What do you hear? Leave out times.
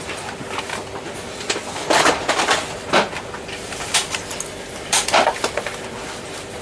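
Inside a regional train carriage rolling slowly into a station: a steady hum.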